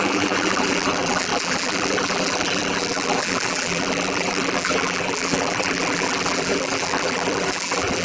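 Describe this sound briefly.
Hot oil sizzling steadily in a street-stall deep fryer as battered chicken fries.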